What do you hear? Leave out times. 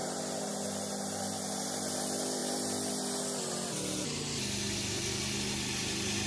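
McCulloch Mowcart 66 riding mower's engine running steadily as it is driven on a test lap with its newly fitted transaxle.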